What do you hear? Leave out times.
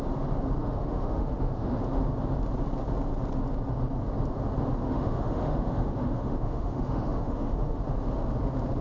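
Steady road and engine noise of a car cruising at highway speed, heard from inside the cabin: a low, even rumble of tyres and engine.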